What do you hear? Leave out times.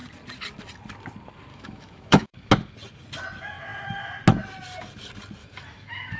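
A heavy cleaver chopping a stingray on a thick wooden chopping block: five sharp chops at uneven intervals.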